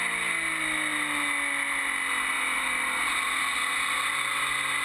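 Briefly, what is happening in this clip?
Triumph Daytona 675's three-cylinder engine at track speed, revs climbing and dropping again and again as it shifts through the gears and brakes for corners, over constant wind rush.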